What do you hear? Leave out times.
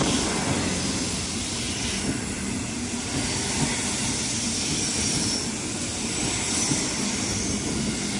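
Container freight train running through the station close by, its wagons rolling past with a steady rumble and occasional sharp clicks from the wheels.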